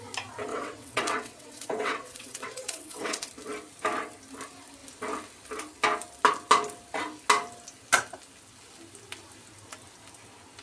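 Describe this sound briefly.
A metal spatula scrapes and taps across a tawa griddle, stirring chopped onions as they fry, over a steady sizzle.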